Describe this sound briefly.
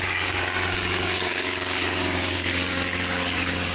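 Propeller airplane flying over.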